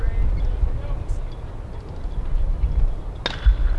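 A bat hitting a pitched baseball once, a sharp crack about three and a half seconds in, over a steady low background rumble.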